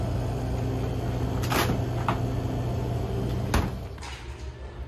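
Glass-door store drinks cooler standing open with a steady low hum, a couple of clicks and knocks as a pack of beer is pulled off the shelf, and a sharp knock just before four seconds in as the door shuts, after which the hum is quieter.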